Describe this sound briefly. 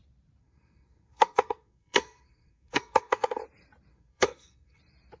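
Wooden whack-a-mole cat toy clacking as pegs are pushed up from below and the cat bats the pop-up figures down.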